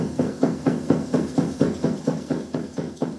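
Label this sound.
percussion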